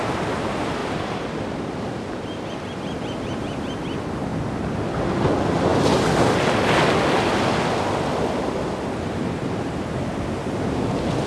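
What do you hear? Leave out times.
Atlantic surf breaking on the shore.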